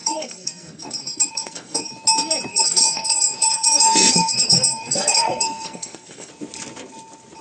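A herd of goats crowding through a doorway into a stone shed, their bells clanking and ringing and some goats bleating. The ringing is busiest and loudest from about halfway through.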